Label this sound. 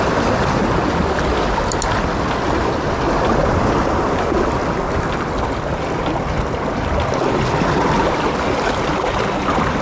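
sea waves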